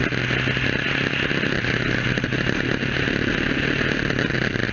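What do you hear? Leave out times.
Superkart's two-stroke engine running at speed through a lap, its revs climbing and dropping several times between straights and corners, with the engine still being run in. Steady wind rush on the microphone underneath.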